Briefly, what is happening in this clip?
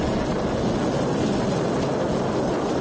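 Suzuki 125cc two-stroke engine running steadily as the homemade rail cart rolls along the rails at speed.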